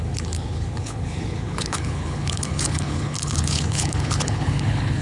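Thin plastic bag crinkling and crackling in fits as chili sauce is squeezed out of it, over a steady low hum.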